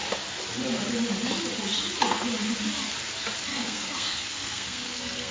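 Grass carp cooking in a pan covered by an upturned aluminium basin on a gas stove: a steady sizzling hiss. There is one short tick a little before halfway.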